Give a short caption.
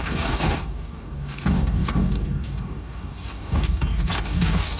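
Aluminium Coca-Cola cans clinking and clattering against each other and the cardboard as a hand rummages through a box of them.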